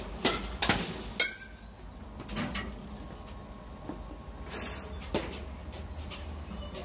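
Batting-cage impacts: sharp knocks and cracks in two clusters, about half a second in and again about four and a half seconds in. One, near one and a half seconds in, carries a short metallic ring, like a metal bat striking a pitched ball.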